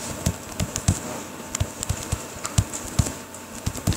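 Stylus tip tapping and clicking on a tablet screen while handwriting, with irregular light taps a few times a second.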